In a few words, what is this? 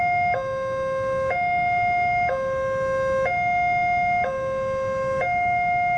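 level crossing alarm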